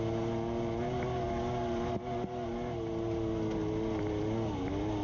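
ATV engine running at a steady pitch, with a brief drop in loudness about two seconds in and a short dip in pitch about four and a half seconds in.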